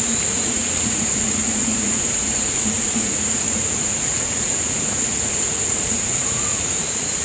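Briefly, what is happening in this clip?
Steady high-pitched drone of an insect chorus in summer woodland.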